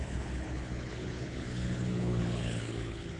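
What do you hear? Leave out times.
A motor engine running.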